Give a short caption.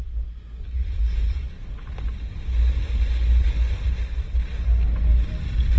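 Wind buffeting the microphone of a skier moving fast downhill, a constant low rumble, with skis hissing and scraping over groomed snow in long swells as they turn.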